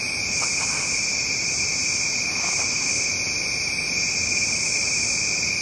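Night chorus of crickets trilling steadily, an unbroken high-pitched drone.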